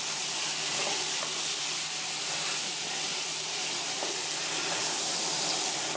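Chinese broccoli and oyster sauce sizzling steadily in a hot pan, with a few light clicks and scrapes as a wooden spatula stirs it.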